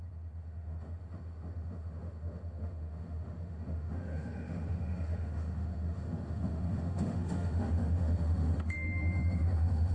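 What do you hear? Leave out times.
A train approaching, its low rumble growing steadily louder.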